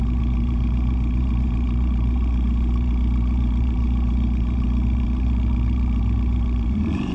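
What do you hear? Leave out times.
Ferrari SF90's twin-turbo V8 breathing through a Novitec sport exhaust, heard from inside the cabin.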